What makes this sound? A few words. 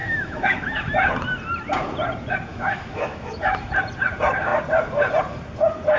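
dog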